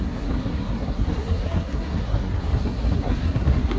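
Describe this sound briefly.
BMW M2 Competition's twin-turbo inline-six at speed on track, over heavy wind and road rumble.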